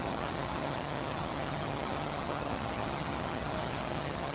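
River water rushing over and between boulders in a rocky mountain stream: a steady, even rush with no breaks.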